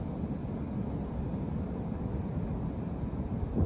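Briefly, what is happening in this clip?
Pacific surf washing over a rocky shore in a steady low rumble, mixed with wind on the microphone.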